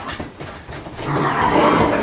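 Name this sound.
dog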